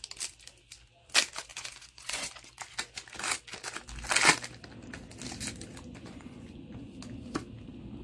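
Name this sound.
foil wrapper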